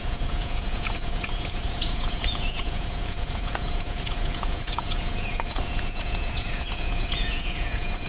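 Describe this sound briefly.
Steady high-pitched, fast-trilling insect chorus.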